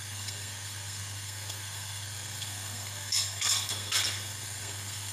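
Mutton and onions sizzling gently in a pot over the flame, with a steady low hum underneath. About three seconds in come three or four quick sharp clinks of utensils.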